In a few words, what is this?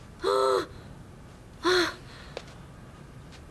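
human voice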